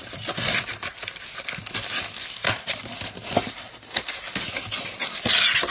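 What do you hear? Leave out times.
Trading-card blaster box packaging being torn open and crinkled by hand.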